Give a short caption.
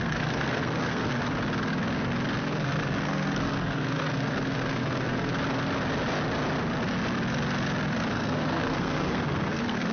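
Racing lawn mower engine running hard without a break, loud enough to overload the helmet-camera microphone. Its pitch wavers a little up and down through the laps.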